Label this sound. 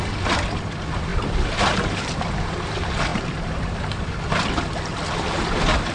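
waves on hull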